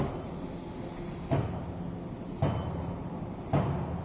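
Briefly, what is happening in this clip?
A 3-ton CNC-controlled hydraulic die forging hammer striking a red-hot billet.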